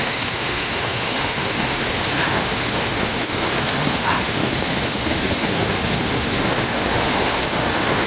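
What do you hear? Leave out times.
Torrential monsoon rain hissing steadily on a flooded street and parked cars, with water pouring in sheets off a roof edge close by.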